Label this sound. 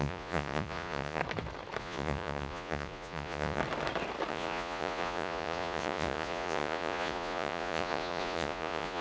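rain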